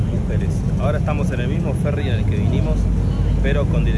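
A man talking over the steady low rumble of a passenger boat under way, with wind buffeting the microphone. The low rumble grows heavier about three seconds in.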